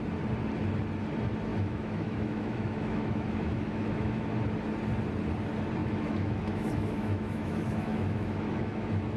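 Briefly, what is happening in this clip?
A steady mechanical hum with a low rumble from running workshop equipment, with a few light clicks and knocks of a sheet-steel repair panel being handled and laid against the car body.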